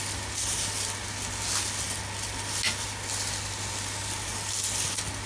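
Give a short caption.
A cat pouncing on carpet.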